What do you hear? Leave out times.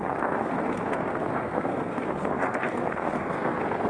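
Steady wind noise buffeting a helmet-mounted camera on a fast mountain-bike descent, mixed with the rumble of the tyres over dry dirt and a few faint rattling ticks from the bike.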